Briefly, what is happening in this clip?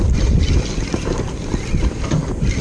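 Wind buffeting the microphone in a rough low rumble, with water against a small boat's hull and a hiss that comes and goes.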